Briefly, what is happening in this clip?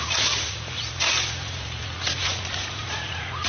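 A metal digging bar jabbed repeatedly into dry soil and rice stubble: about seven crunchy strikes at irregular intervals, digging into a field crab's burrow.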